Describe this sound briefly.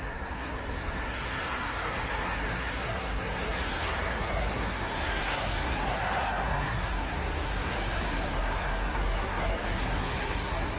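Hamburg Hochbahn DT2 U-Bahn train pulling out and running along the track toward the listener, a steady rumble growing louder. Several brief high hissing surges come through as it runs.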